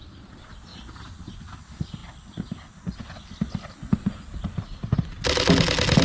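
Horse cantering on a sand arena: hoofbeats come in from about one and a half seconds in, about three a second and getting louder as it nears. Near the end there is a loud pitched call about a second long, then one more thud.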